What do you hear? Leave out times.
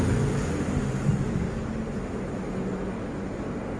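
Steady low background rumble.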